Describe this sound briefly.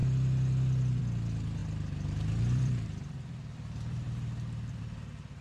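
Toyota Tacoma pickup's engine running and revving over slippery mud, its pitch rising and falling several times as the truck pulls away after being freed with traction boards.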